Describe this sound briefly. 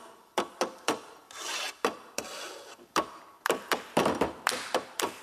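Plastic cups rapped, slid and set down on a tabletop, mixed with hand claps, in a rhythmic cup-game routine.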